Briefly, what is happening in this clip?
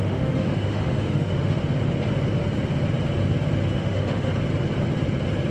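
A 2014 Case CX31B mini excavator's 28.4 HP Yanmar diesel runs steadily while the boom and bucket are worked.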